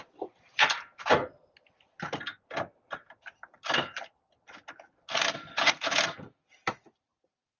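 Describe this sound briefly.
Hand tools clicking and knocking against metal fittings.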